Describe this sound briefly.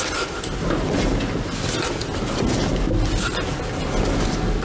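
Garbage truck drive wheel turned by hand off the ground: hands rubbing and pushing on the tyre tread, with scattered light clicks and knocks from the turning wheel and driveline. The wheel is being spun to find a rumble in the driveline, which later turns out to include some clunking.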